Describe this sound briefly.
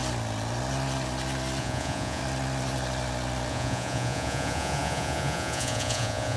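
Small gas engine of a handheld straight-shaft lawn edger running at high speed, its pitch dipping briefly a few times as it works.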